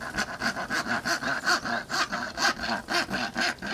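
Hand saw cutting through a wooden branch, in quick, even back-and-forth strokes of about three a second.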